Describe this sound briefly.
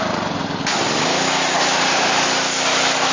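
Gas-engine pressure washer running steadily while its wand blasts a hissing jet of water onto a car's front bumper and paint.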